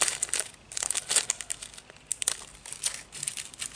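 Small clear plastic bags of diamond-painting drills crinkling as they are handled, pulled apart and laid down, in quick irregular crackles.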